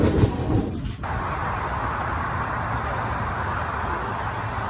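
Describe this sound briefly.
A train's multi-chime air horn sounds two blasts.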